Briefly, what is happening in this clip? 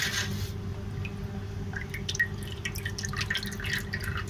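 Used engine oil dripping and trickling from a freshly unscrewed car oil filter and its mount into a metal drain basin, with patches of splashing.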